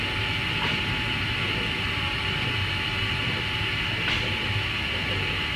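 Rig-mounted spray gun spraying resin onto a fiberglass tank: a steady hiss over a constant machinery hum.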